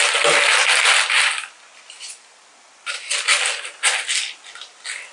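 Tissue paper and cards rustling as they are handled and packed into a gift box, in two spells: through the first second and a half, then again from about three seconds in, with a soft knock about half a second in.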